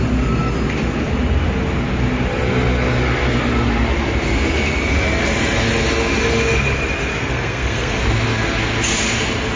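Street traffic: vehicle engines, among them a city bus, running with a steady low rumble, with a few short hisses in the middle and near the end.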